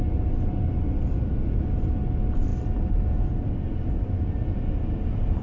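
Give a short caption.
Airliner turbofan engines running at takeoff power: a steady, loud low rumble with a steady whine laid over it.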